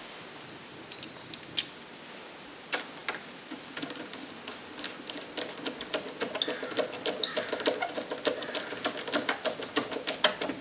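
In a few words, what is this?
door hardware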